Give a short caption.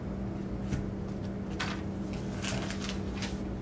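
Scattered light clicks and clinks of small hard objects being handled.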